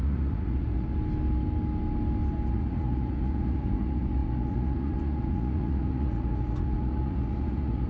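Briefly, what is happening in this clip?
Airbus A350-900's Rolls-Royce Trent XWB turbofan engines and airflow heard from inside the cabin during the climb.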